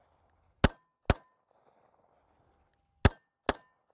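Walther PPQ M2 Q4 TAC 9mm pistol fired in two quick double taps, about half a second between the shots of each pair and two and a half seconds between pairs, with a brief ring after the shots.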